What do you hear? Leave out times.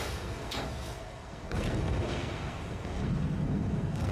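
Heavy naval guns firing: several sudden reports and booms over a continuous low rumble.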